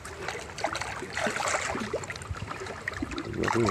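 Water splashing and sloshing as a hooked rohu thrashes at the surface, with louder splashes near the end.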